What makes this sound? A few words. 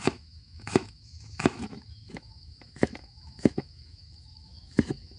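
knife chopping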